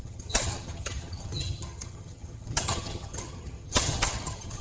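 Badminton rackets striking a shuttlecock in a doubles rally: several sharp hits a second or more apart, the loudest about four seconds in from an overhead smash. Sneakers squeak and feet thud on the wooden court floor between the hits.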